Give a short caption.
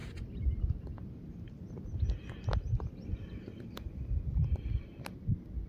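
Bird chirping in three short spells over a low, steady rumble.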